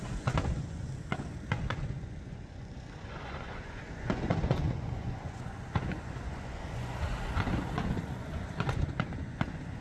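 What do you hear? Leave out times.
Aerial fireworks display.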